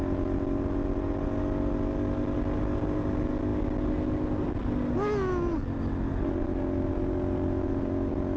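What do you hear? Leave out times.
CFMoto NK450's 270-degree-crank parallel-twin engine running at a steady cruising speed through a loud SC Project-style slip-on exhaust, with wind rushing over the microphone.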